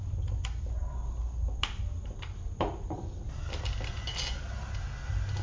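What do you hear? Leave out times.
Small metal parts clinking and tapping now and then over a low steady hum: bolts, washers and a steel bracket being handled while a top-box mounting plate is fitted to a motorcycle rack.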